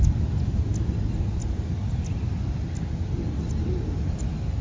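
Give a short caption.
Wind rumbling on the microphone over open grassland.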